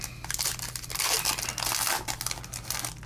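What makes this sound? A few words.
card pack wrapper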